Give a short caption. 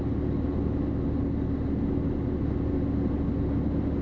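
Fire engine's diesel engine running steadily, a constant unbroken drone with a steady hum, heard from the dash camera in the cab.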